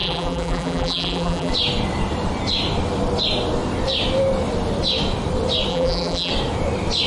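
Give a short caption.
Forest birds calling.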